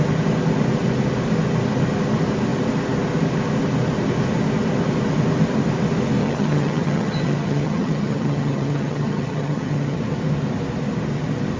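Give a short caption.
Silverline Comet island cooker hood's extractor fan running with a steady rush of air and a faint hum.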